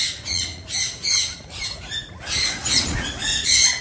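Birds chirping in short, high calls, several a second.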